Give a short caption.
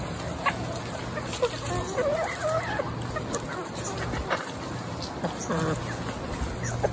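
A flock of chickens clucking while feeding, with scattered short calls and a few brief sharp clicks.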